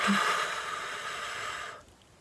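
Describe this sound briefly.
A woman's heavy breathing.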